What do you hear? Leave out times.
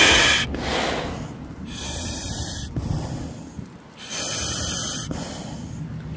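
A person breathing heavily close to the microphone in a confined underground space.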